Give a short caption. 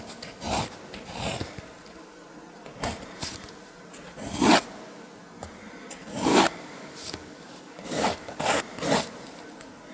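Pentel Graph Gear 1000 mechanical pencil scratching over Fabriano sketchbook paper in short repeated strokes as lines are sketched.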